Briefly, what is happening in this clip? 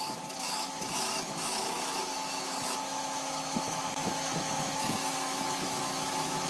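Wood lathe running with a steady motor hum while the spinning wooden blank is worked by hand.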